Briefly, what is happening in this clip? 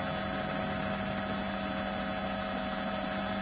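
A steady, unchanging hum: several constant tones over an even hiss, with no change in level.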